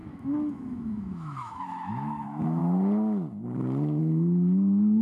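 Porsche 911 rally car's flat-six engine braking into a junction, its pitch falling, with a short tyre squeal about one and a half seconds in. It then accelerates hard away, with a sharp gearshift drop near the middle and a long rising pull.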